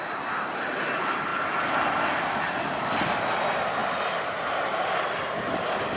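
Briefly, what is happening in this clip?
Airbus A330-200 jet airliner on final approach passing low overhead: steady engine roar with a high whine that slides slowly down in pitch.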